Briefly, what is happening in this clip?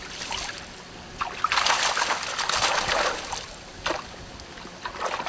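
Water splashing and streaming off a mesh dip net as it is scooped through shallow water and lifted out, in surges.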